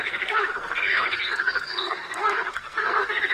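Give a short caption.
Frogs croaking loudly in a chorus, many rattling calls overlapping and repeating without a break.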